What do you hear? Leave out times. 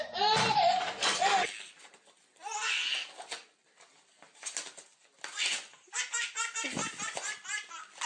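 A baby laughing in repeated fits of giggles and belly laughs, with short pauses between the bursts.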